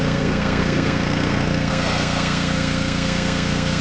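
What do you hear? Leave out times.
Gas-engine pressure washer running steadily under load, with the hiss of its water jet spraying the car body's sheet metal.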